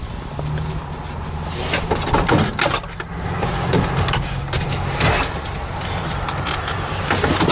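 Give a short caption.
Car cabin noise while driving slowly: engine and road noise with scattered clicks and knocks.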